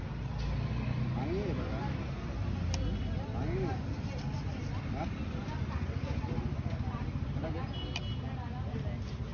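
Busy street ambience: a steady low rumble of road traffic with people talking in the background.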